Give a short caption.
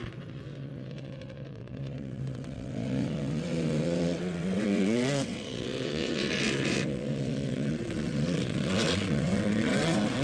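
Several dirt bike engines revving, their pitch repeatedly rising and falling as the riders work the throttle around the track.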